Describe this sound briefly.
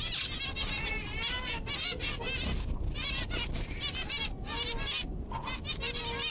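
A flock of zebra finches calling.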